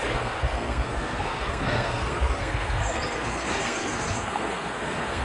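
Shallow river water flowing and rippling over stones, a steady rushing hiss.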